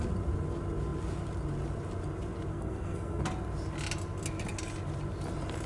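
Steady mechanical hum of a cricket bowling machine running, with a single sharp knock about three and a half seconds in and a few faint clicks after it.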